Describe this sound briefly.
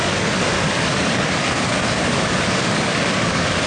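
Water pouring over a low concrete weir, a steady rushing noise.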